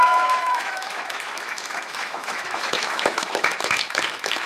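Theatre audience applauding, a dense patter of many hands clapping. A voice calls out briefly at the start, and from about three seconds in louder, sharper claps stand out from the rest.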